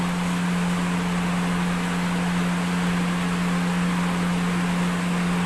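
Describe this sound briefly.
A steady low hum with a constant hiss beneath it, unchanging throughout.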